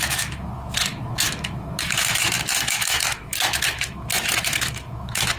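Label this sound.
toy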